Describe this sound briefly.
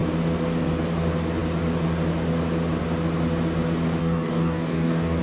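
A steady motor hum with a few low held tones over an even hiss, unchanging throughout.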